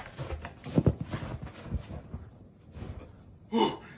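A person's footsteps thudding through deep snow, with the heaviest steps about a second in. Near the end comes a short loud vocal gasp as the body hits the snow straight out of a hot sauna.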